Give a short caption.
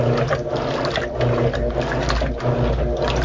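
Electrolux LM13Q top-load washing machine churning a load of curtains in soapy water.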